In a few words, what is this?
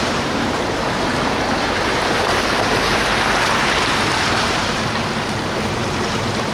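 ocean waves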